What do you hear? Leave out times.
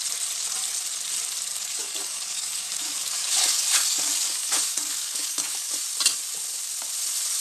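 Prawns sizzling in hot oil with onions in a metal kadai, a steady frying hiss.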